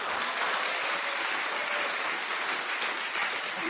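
Studio audience applauding and laughing steadily for several seconds, a sustained wash of clapping.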